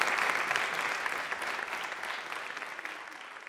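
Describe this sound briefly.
Audience applauding.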